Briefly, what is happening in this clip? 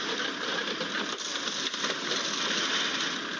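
Diesel engine of a Komatsu WB93R backhoe loader running steadily as its bucket presses down on a car roof.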